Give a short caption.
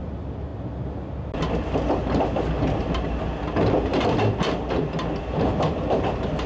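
Kominato Railway KiHa 200 diesel railcar on the move: a steady low engine rumble.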